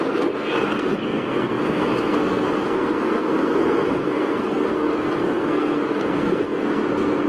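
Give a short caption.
Motorcycle riding in town traffic: steady engine and road noise heard from the bike.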